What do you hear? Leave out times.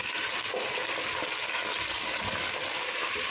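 Chicken pieces, fried onions and ginger-garlic paste sizzling in hot oil in a non-stick pot, stirred and scraped with a spatula.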